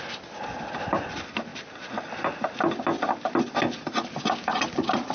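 Irregular small metallic clicks and taps of a bolt being fitted and started by hand into a steel transmission cross member, with a sharper knock near the end.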